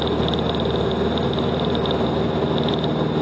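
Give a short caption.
Steady drone of an RV light aircraft's piston engine and propeller in cruise, with rushing air noise.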